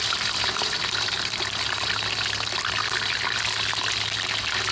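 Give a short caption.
Raw chicken chunks sizzling and spitting in hot oil in a wok.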